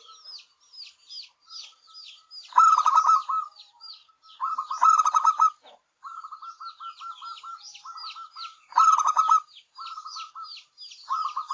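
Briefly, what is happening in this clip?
Zebra dove (perkutut) singing.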